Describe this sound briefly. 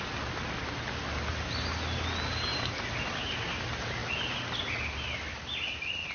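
Steady rain falling and dripping.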